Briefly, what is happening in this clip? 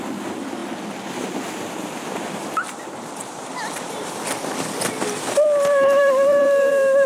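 A voice holds two long drawn-out notes.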